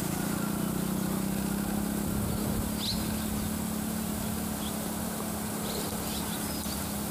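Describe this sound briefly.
A steady low engine hum from a distant vehicle, slowly fading.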